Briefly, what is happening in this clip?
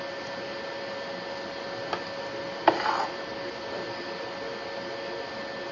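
Metal ladle clinking against a steel saucepan and a glass baking dish while béchamel sauce is scooped and spooned over a gratin. There are several scattered clinks over a steady hum.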